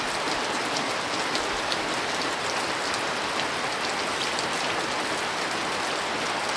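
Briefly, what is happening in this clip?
Steady rushing water noise with fine scattered drip-like ticks.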